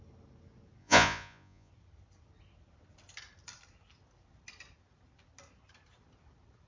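An 82-pound Hoyt RX7 compound bow fired once about a second in: a single sharp crack of the shot with a short ringing tail. A few faint clicks follow.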